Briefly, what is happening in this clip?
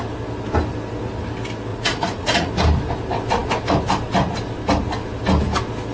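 Metal electrical conduit and its fittings being handled and fitted at the wall.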